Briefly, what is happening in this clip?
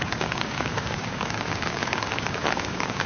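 Steady rain falling, an even hiss of many small drops.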